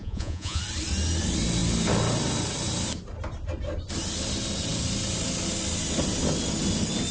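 DeWalt cordless drill boring through aluminum angle framing in two long runs, with a short pause about two and a half seconds in.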